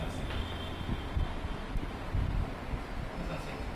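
Chalk knocking and scraping on a blackboard as a line of figures is written, with a few dull knocks over a steady low rumble.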